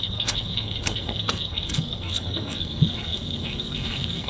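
Crickets chirping in a steady, high-pitched night chorus, with scattered sharp clicks a couple of times a second.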